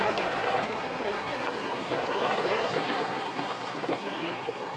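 Steady rushing, flowing-water sound like a stream, fading out gradually near the end.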